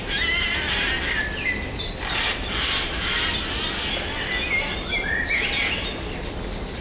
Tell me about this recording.
spring forest ambience in Buki nature reserve. (roland r-07)